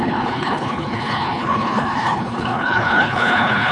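Spectator crowd at a football game: many voices talking and shouting over one another, steady throughout and a little louder in the second half as the run develops.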